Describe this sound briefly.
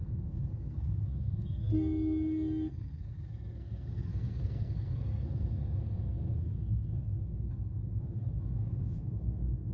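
Steady low rumble of road and engine noise inside a moving car's cabin.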